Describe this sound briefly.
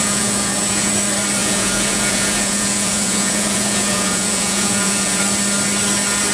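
Align T-REX 150X mini electric RC helicopter in flight: a steady rotor hum with a high electric motor whine.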